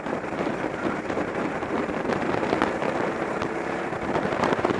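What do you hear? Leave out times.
Kart engine running under throttle, heard from on board, rising and easing as the kart drives through the corners, with a crackly, rough texture.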